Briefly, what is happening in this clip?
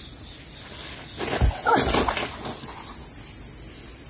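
Steady high insect drone, with three short wavering vocal calls over it.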